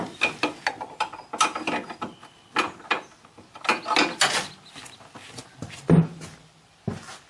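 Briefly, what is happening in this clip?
Hand-tool work on a lawn tractor's rear drive: irregular metal clicks, ratcheting and clanks.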